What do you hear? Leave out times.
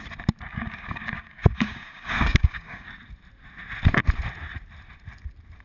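Handling noise on a GoPro sealed in its waterproof housing.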